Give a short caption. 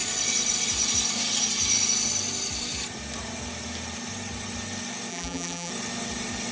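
Bandsaw running with a steady motor hum while slicing a dry banksia seed pod.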